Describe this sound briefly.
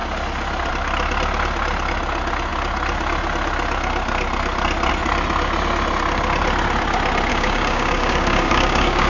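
Belarus tractor's diesel engine running as the tractor drives through snow and mud.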